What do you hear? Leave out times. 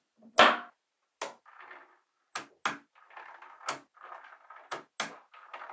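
Small magnetic balls clicking sharply and irregularly as short strips of them snap onto a block of balls.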